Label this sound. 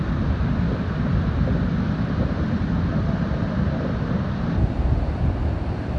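ocean surf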